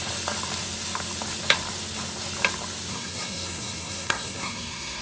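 Diced onion and carrot sizzling in oil in a nonstick wok while being stirred with a wooden spoon. A steady sizzle, broken by a few sharp clicks.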